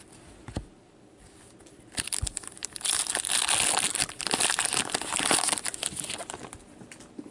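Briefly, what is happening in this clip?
A 2016-17 Upper Deck Series 1 hockey card pack wrapper being torn open and crinkled by gloved hands.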